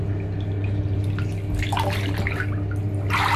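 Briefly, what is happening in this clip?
Bathwater splashing and sloshing in irregular bursts as feet in soaked canvas sneakers move through a shallow tub, over a steady low hum.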